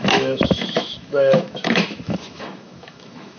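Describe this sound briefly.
Handling noises from a refrigerant identifier kit's hard plastic carrying case: scattered clicks and knocks.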